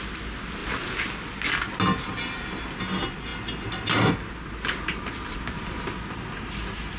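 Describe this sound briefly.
Large steel circular saw blade set down on a wooden workbench.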